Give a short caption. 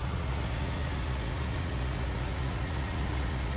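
Old tractor's diesel engine running steadily under load while pulling a stubble plough, heard from the driver's seat.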